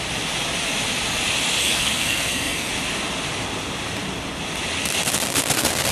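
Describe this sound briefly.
Ground firework fountains spraying sparks.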